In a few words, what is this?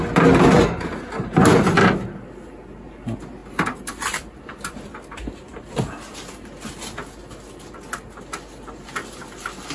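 plastic panel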